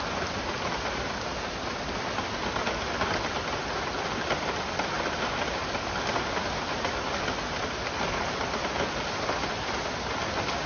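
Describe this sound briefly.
Steady rain falling: an even hiss with scattered drops tapping through it.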